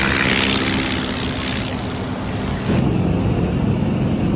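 Propeller aircraft engine running steadily, with a rush of air over the first two seconds and the engine growing louder about three seconds in.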